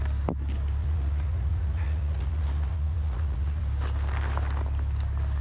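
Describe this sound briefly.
An engine running steadily: a constant low hum.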